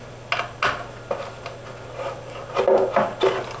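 Small clicks, taps and scrapes of a small wrench and loose screws being handled on a guitar's backplate, as a backplate screw is set aside and the wrench is fitted into the next screw to loosen it. The sharpest click comes about three seconds in.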